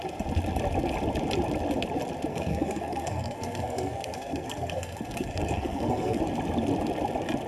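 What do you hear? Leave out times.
Muffled underwater sound through a GoPro HERO3+ waterproof housing: a scuba diver's regulator breathing.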